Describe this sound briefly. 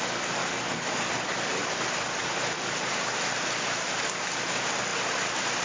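Water rushing steadily out of a fish-hauling truck's tank and down a chute, carrying a load of stocked rainbow trout, as an even splashing rush. A faint low hum runs underneath.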